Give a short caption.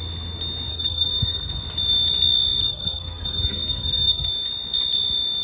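Outdoor ambience: a steady high-pitched tone cuts in and out, with fast light ticking above it and a steady low rumble underneath.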